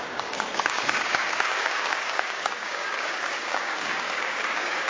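Audience applauding, the clapping filling out about a second in and then carrying on steadily.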